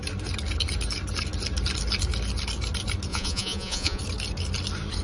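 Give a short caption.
Raw eggs with chopped onion being beaten by hand with a metal utensil in a plastic bowl: rapid, continuous scraping and clicking of the utensil against the bowl as the batter is whisked.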